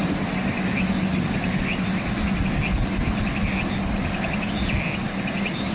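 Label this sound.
insects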